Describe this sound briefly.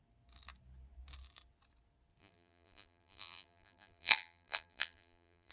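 Plastic pry tool clicking and scraping against a Nokia 7.2's battery and frame as the glued battery is levered out. There are a few light clicks and short scrapes.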